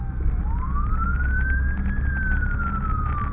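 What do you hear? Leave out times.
Fire truck siren heard from inside the moving truck's cab.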